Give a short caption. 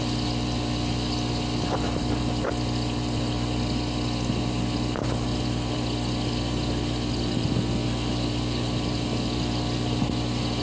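Aquarium pump humming steadily.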